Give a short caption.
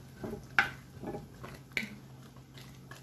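A wooden spatula knocking against a cast iron pot in a few short taps while stirring vegetables.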